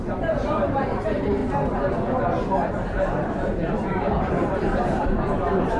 Happy Oldies, Southwold Pier, Suffolk, UK - Cafe
A crowd of pensioners, like me, in the cafe on Southwold pier. My mics are covered in a fake fur windshield mistaken by one indignant lady as a dog in my bag. We all laughed about it. MixPre 3 with 2 x Bayer Lavaliers.
United Kingdom